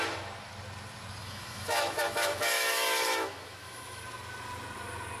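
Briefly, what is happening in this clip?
Diesel freight locomotive horn sounding a short blast.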